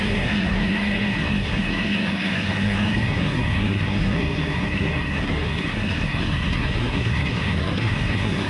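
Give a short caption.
Ruston diesel shunter's engine running steadily while moving the train.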